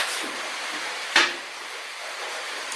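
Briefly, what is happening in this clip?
Hammer driving nails into wooden cladding boards.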